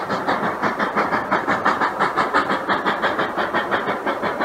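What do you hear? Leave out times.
Steam locomotive exhaust chuffing in a steady, even rhythm as D&SNG No. 476, a K-28 2-8-2 narrow-gauge engine, works its train, gradually fading.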